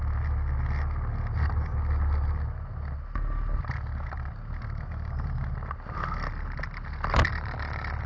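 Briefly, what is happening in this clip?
Go-kart engine running as the kart drives over bumpy grass, with the frame rattling.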